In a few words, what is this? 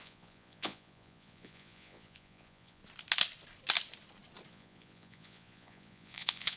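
twigs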